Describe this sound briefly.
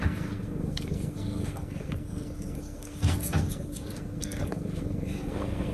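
British Longhair cat purring softly, a continuous low rumble.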